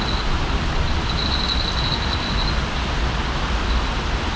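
Steady low rumble of road traffic, with a thin high trill that comes and goes.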